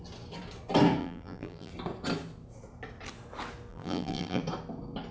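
Steel extension spring on a lawn tractor mower deck being pulled off its bracket with a rope, letting go with one sharp metallic clank about half a second in, followed by quieter clicks and rattles.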